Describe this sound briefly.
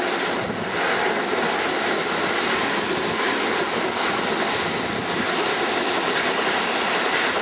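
Electric commuter trains passing close by on adjacent tracks.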